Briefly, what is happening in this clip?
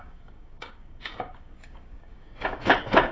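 Scattered metallic clicks and taps of a screwdriver working the wire clamp connector screws in a steel electrical box, with a quick run of louder clicks late on.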